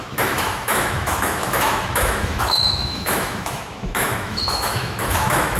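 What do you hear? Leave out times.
Table tennis balls clicking off paddles and tables in rallies, with gaps between points. A few short high squeaks come in now and then.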